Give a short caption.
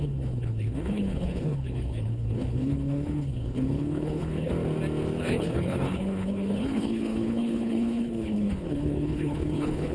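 Rally car engine heard from inside the cabin, driven hard along the stage: the revs climb, drop sharply at each gear change and climb again.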